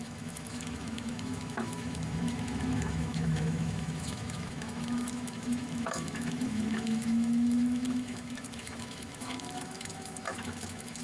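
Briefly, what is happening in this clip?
Close-miked eating sounds: fingers scraping, mixing and squishing mutton biryani rice and meat on a plate, with a few sharp clicks along the way.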